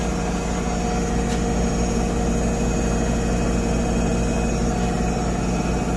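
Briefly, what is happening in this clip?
GE GFW850 front-load washer in its spin cycle: a loud, steady, turbine-like whine of several held tones over a low hum.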